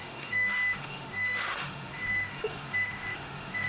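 A Toyota Alphard's power tailgate is closing while its warning buzzer beeps a steady high tone a little more than once a second. A louder clunk comes near one and a half seconds in.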